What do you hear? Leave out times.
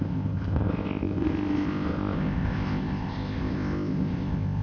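KTM 250 SX-F single-cylinder four-stroke motocross bike ridden hard, the engine revving up and down through the gears and dropping off briefly each time the throttle is closed, several times across the lap.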